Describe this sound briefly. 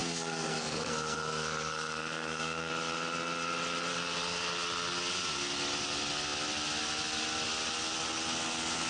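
Bajaj Pulsar 200 NS single-cylinder engine running hard at high revs, heard from the bike itself, with wind rushing past.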